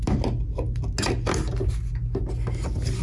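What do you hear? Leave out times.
The metal prongs of a vacuum cleaner's two-prong plug knocking and scraping against a wall outlet and its plastic cover plate as they miss the slots: irregular clicks and taps.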